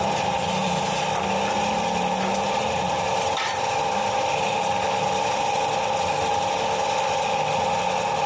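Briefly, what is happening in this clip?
MIG welding on steel: the arc crackles over a steady machine hum.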